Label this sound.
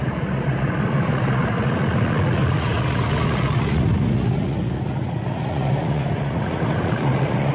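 diesel locomotive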